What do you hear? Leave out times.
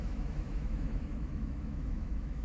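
Car driving along a street, heard from inside the cabin: a steady low rumble of engine and road noise.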